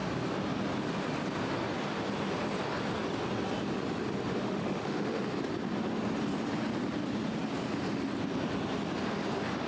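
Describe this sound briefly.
Auto-rack freight cars rolling past on steel rail: a steady, unbroken wheel-on-rail noise with occasional faint clicks.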